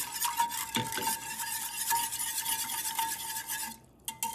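Wire whisk beating fast in a stainless steel saucepan of thin liquid sauce: a rapid scratchy rattle of the wires against the pan, with a faint metallic ring. It stops about four seconds in, leaving a few light metal clicks.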